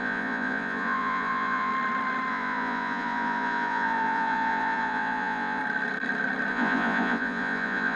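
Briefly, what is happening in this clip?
Simulated P-51 Mustang piston-engine idle played through the model's Mr. RC Sound V4.1 speakers, steady while the propeller turns slowly on the ground.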